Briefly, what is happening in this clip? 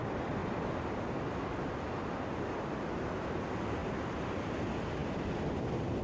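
Ocean surf washing in steadily.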